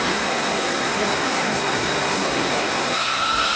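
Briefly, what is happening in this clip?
F-35A Lightning II's Pratt & Whitney F135 turbofan running at ground idle: a steady rushing noise with a high whine.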